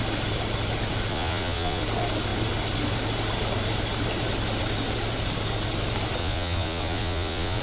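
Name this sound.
floodwater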